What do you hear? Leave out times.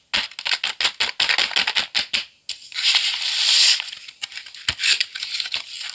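Clear plastic toy packaging crinkling and rustling as it is handled and torn open.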